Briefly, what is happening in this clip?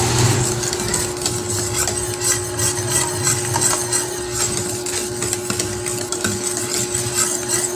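A spoon stirring a thickening cornstarch-and-peanut sauce in a pan, with soft continuous scraping and small ticks against the pan, over a constant steady hum.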